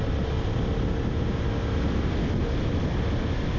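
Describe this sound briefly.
Motorcycle engine running at a steady cruise, with wind rushing over the microphone. A thin whine drifts slightly in pitch now and then.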